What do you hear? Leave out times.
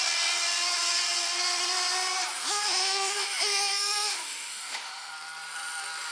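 Radio-controlled buggy's motor revving as it drives.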